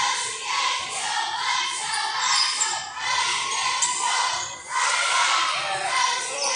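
Crowd of high-school spectators shouting and cheering in a gym, with repeated sharp knocks through it.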